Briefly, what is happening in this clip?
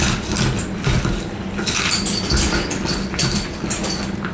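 Garlic cloves being rolled inside a red silicone tube garlic peeler on a countertop: an irregular run of faint crackles and clicks as the papery skins come off.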